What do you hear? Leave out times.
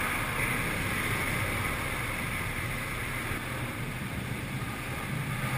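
Skateboard wheels rolling on a concrete floor.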